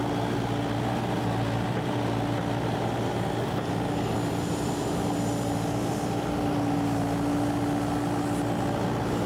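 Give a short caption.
Kubota KX080 excavator's diesel engine and hydraulics running steadily under load as the bucket digs soil, the engine note swelling and easing with the work.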